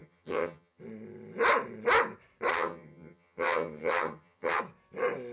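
Large dog barking repeatedly, about eight deep barks. Between some barks, and again near the end, comes a lower drawn-out growl that bends in pitch.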